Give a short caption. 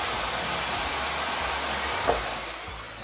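Electric saw cutting a 2x4 to length.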